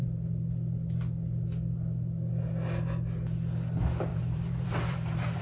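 Steady low hum with a few faint clicks and light rustling.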